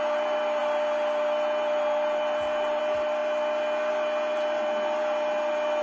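A football commentator's long, drawn-out 'goooal' call, held on one steady pitch.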